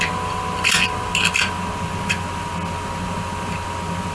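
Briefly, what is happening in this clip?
Scattered sharp clicks, some single and some in quick clusters of two to four, over a steady faint hum with a thin high tone.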